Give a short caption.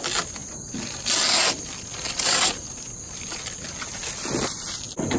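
Clear protective plastic film being peeled off a new taillight lens and crumpled, in a string of short crinkling rips, over a steady high drone of insects.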